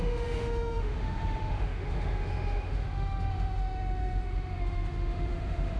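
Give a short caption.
Federal Q2B mechanical siren winding down, its wail falling slowly in pitch.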